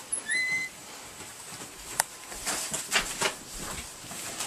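A wooden door clicking open with a short high squeak, then irregular footsteps and clothing rustle as someone walks into a small room.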